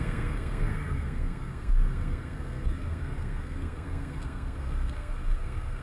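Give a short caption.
Snowmobile engine revving up and down over and over while being ridden.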